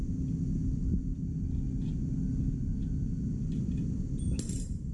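Steady low rumble with a few faint clicks, and one sharp metallic clank with a short ring about four and a half seconds in, from hands working on the metal finned coil of an air-conditioner indoor unit.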